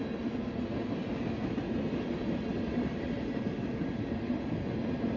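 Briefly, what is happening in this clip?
Freight train of tank cars and covered hopper cars rolling past.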